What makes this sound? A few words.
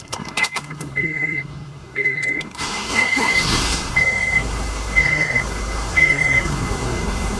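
car chime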